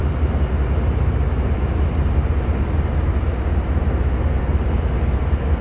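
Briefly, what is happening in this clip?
An inland cargo barge's diesel engine runs with a steady low drone and no change in pace as the barge moves slowly through the lock chamber.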